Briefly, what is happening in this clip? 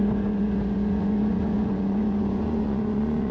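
2022 Can-Am Outlander 850 XMR's Rotax V-twin engine, with a CVTech primary clutch, pulling away and running at a steady cruise on a warm-up ride.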